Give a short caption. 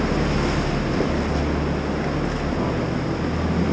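Sea swell washing and surging against the rocks of a sea cave entrance, with wind rumbling on the microphone.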